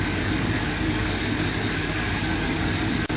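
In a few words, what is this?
air shower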